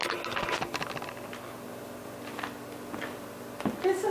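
A quick run of sharp clicks and knocks in the first second, then a faint steady hum with a few small clicks.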